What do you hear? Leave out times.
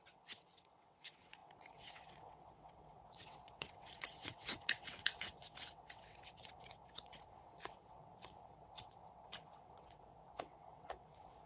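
Clear green glitter slime being pulled from its plastic jar and pressed and spread by fingers.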